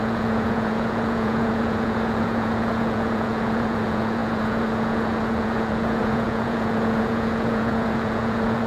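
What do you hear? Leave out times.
Model plane's electric motor and propeller running at a steady hum, heard from on board over a rush of wind.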